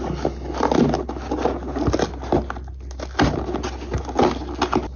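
Cardboard box of plastic slider zipper bags being handled: plastic crinkling and the cardboard flap rubbing and being tucked in, heard as scattered short rustles with a few sharper taps.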